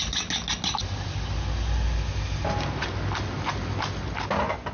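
A fork beating an egg against a ceramic plate: quick clicking strokes, about seven a second, for the first second. Then the steady low rumble of a frying pan cooking pasta in liquid on a stove burner, with a few light clinks, fading away near the end.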